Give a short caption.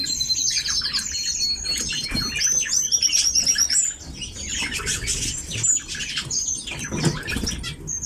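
Red-billed leiothrix (Pekin robin) calling: many short high chirps and quick trilled call series, over scattered clicks and rustling.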